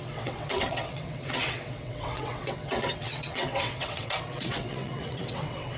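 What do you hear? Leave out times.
Metal parts being handled in a workshop, clinking and tapping at irregular intervals over a steady low machine hum.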